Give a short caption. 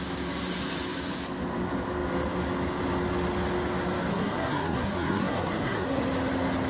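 A freight train passing close by: the GE diesel locomotives run past first.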